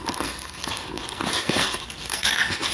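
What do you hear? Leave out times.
Cardboard shipping box being cut with scissors and torn open by hand: irregular snips, rips and crinkling of cardboard and packing tape.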